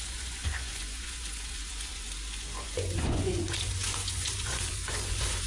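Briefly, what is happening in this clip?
Mushrooms and pieces of bacon and ham sizzling in a nonstick frying pan, a steady hiss.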